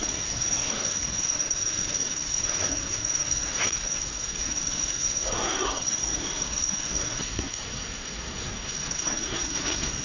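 An insect trilling: one steady, high-pitched buzzing trill that stops about seven seconds in and starts again a second and a half later, with a few faint clicks.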